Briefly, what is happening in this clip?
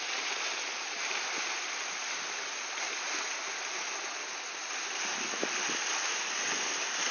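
Steady rushing of the 53 m Polska Skakavica waterfall, with a few brief bumps on the microphone and one sharp click.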